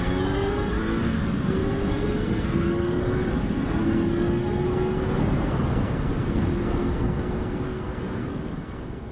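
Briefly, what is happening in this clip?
Motorcycle engine accelerating hard, its pitch climbing in steps as it shifts up through the gears.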